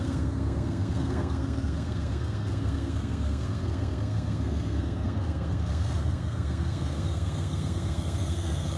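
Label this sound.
racing engine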